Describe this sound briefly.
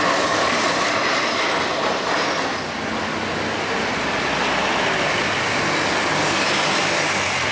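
Old street tram rolling past at close range, its steel wheels clattering over the rails.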